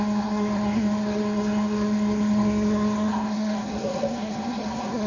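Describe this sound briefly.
Cat 299D3 XE compact track loader's diesel engine running steadily as the machine tracks along a trailer deck.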